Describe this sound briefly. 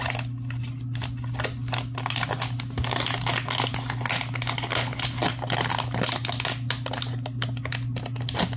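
Packaging bag crinkling in the hands as it is opened and its contents pulled out.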